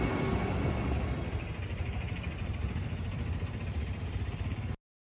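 Street traffic with vehicle engines running, a dense steady noise that cuts off abruptly about five seconds in.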